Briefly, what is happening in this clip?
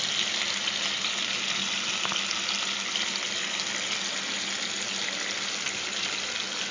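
Raw prawns sizzling in hot oil in a nonstick pan, a steady hiss.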